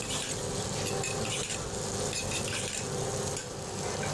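Scallops frying in foaming butter in a stainless steel pan, sizzling steadily. A metal spoon scoops and bastes them, clinking and scraping against the pan every second or so.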